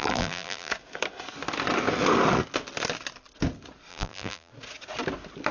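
White packing material being pulled out of a heater housing: a crinkling rustle about one and a half to two and a half seconds in, with sharp knocks and clicks as it rubs and bumps against the box, and a quick cluster of them near the end.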